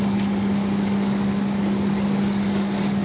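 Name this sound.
hum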